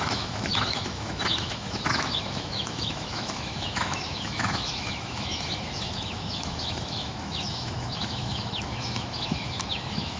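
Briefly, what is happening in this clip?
A horse's hoofbeats on sand arena footing, a quick run of soft strikes that grow fainter as the horse moves away.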